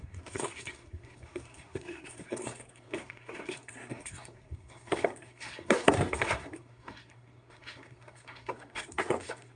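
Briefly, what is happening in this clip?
Kitten playing with a plastic lattice cat ball in a cardboard box: irregular jingling and rattling of the ball.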